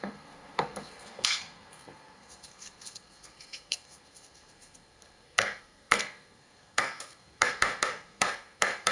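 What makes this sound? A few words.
tapping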